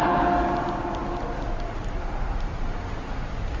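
A pause in a sermon: the preacher's voice dies away in the reverberant hall, leaving a steady low background rumble of room noise picked up through the microphone.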